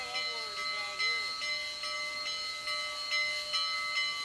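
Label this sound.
steam locomotive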